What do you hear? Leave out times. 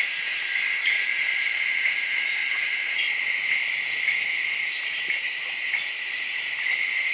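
Night-time insect chorus of a tropical forest: dense overlapping trilling of crickets and similar insects, with a fast, even pulsing high up. A few sharp clicks or chirps stand out.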